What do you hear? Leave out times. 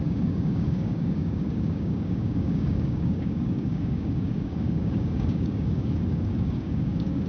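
Jet airliner's engines and airflow heard from inside the passenger cabin as the plane rolls along the ground: a loud, steady, low rumble.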